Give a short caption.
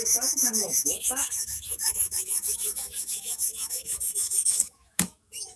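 Fast back-and-forth rasping strokes of a hand abrasive working the tip of a 2.5 mm stainless steel wire to shape an eel-hook point.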